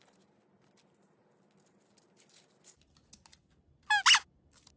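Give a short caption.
Paper wrappers of small Japanese bubble gum being peeled open by hand, crinkling and tearing in short spells.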